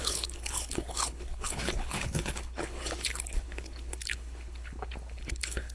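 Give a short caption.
A man chewing McDonald's French fries close to the microphone: quick, irregular crunches and mouth clicks.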